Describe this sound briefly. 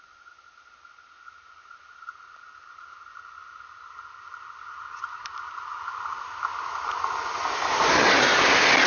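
UT-440R electric multiple unit approaching at speed. A steady high tone grows slowly louder as it nears.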